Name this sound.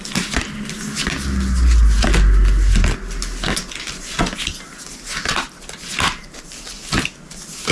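playing cards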